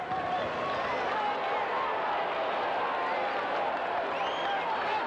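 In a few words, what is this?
starting pistol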